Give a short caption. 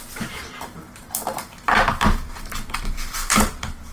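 Trading cards, a card box and its packaging being handled and set down on a glass counter: irregular sharp clicks and taps, with soft rustling in between.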